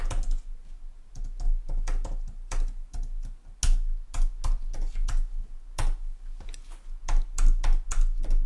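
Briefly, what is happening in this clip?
Typing on a computer keyboard.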